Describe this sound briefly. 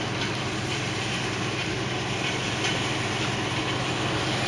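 International 1480 combine harvester running steadily while threshing soybeans, a constant low engine hum under an even wash of machine noise.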